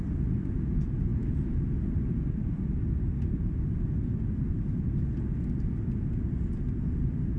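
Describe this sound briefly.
Steady low roar of an Airbus A330 cabin in flight on descent: the jet engines and rushing airflow heard from a seat over the wing.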